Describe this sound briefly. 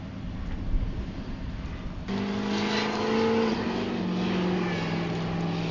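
Formula Offroad competition vehicle's engine revving hard, its pitch climbing and falling again and again.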